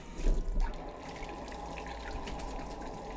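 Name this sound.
water tap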